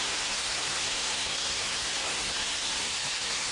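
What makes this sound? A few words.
firework fountain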